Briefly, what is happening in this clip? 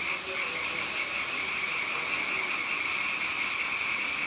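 A steady, high-pitched chorus of night-calling animals.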